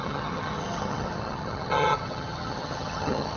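Street traffic running steadily, with a single short vehicle-horn toot about one and a half seconds in. A few dull bumps follow near the end.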